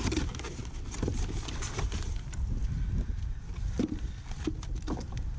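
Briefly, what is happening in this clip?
Wind buffeting the camera microphone in a steady low rumble, with paper instruction sheets and cardboard packaging rustling and crinkling as they are handled.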